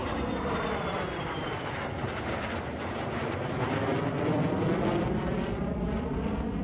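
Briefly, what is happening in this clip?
Jet engines of an F-35 and an F/A-18 flying as a pair, a loud continuous roar passing overhead with a swirling, phasing sweep in its tone and a high whine that fades slightly early on.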